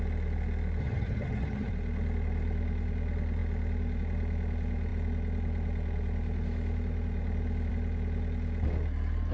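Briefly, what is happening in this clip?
Diesel engines of a JCB 3DX backhoe loader and a Mahindra 475 DI tractor running steadily at work.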